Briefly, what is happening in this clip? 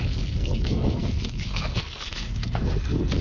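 Wind buffeting the microphone on a fishing kayak at sea, a steady low rumble, with water splashing and sloshing against the hull and scattered crackling handling noises.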